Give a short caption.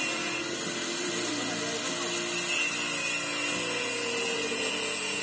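Angle grinder with a cutting disc running steadily as it cuts through steel reinforcing bar, its whine wavering a little in pitch under load.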